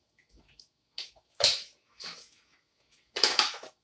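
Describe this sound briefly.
Boiled peanut shells being cracked and picked apart by hand, heard as scattered short clicks and cracks, a few of them louder.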